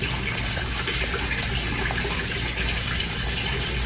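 Steady, even background hiss like running water, with a low hum and a few faint small ticks.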